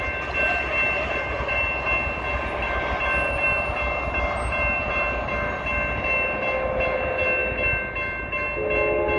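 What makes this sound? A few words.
crossing bell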